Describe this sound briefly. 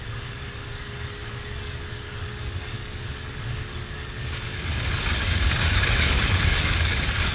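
Boat running at speed.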